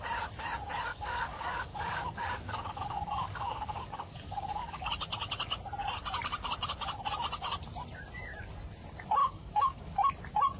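White-breasted waterhen calling: a long run of rapid, pulsing croaking notes. After a short pause about eight seconds in, it gives a string of louder, short clipped notes at about two to three a second.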